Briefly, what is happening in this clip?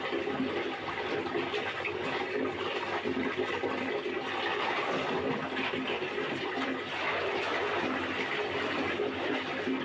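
Water pouring steadily from a wall tap into a basin, with splashing as clothes are rinsed by hand under the stream.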